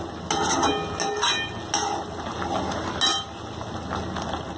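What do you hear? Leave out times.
Steel spoon stirring thick simmering gravy in a steel kadai, scraping the pan and giving several sharp metallic clinks.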